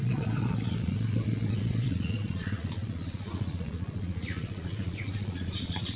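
Outdoor ambience: a steady low rumble, with faint, scattered high bird chirps above it.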